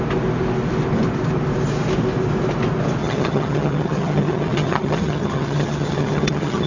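Steady drone of a passenger train at the station platform, heard from inside the carriage: a low, even electrical and mechanical hum with a few faint clicks.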